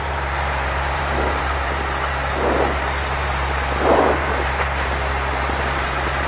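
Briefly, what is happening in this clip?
Steady drone of a light single-engine aircraft's piston engine and propeller, heard inside the high-wing cabin on a landing approach, with a few brief louder swells.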